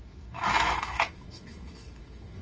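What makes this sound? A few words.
soil handling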